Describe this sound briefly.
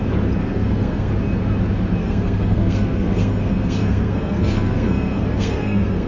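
Heavy machinery engine running steadily, most likely the pile-driving crane's.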